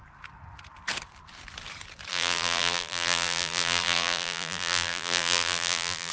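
Dry fallen oak leaves crackling and crunching as a toy monster truck is pushed along through them. It starts about two seconds in, after a few faint clicks of handling.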